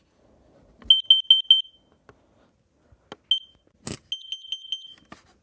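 Kidde carbon monoxide alarm beeping its CO-detected warning: four quick high-pitched beeps about half a second in, a single beep, then a longer run of quick beeps. Sharp clicks fall between the beep groups.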